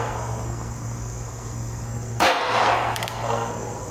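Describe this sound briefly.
North American Arms 22S mini revolver firing CCI CB .22 Short rounds.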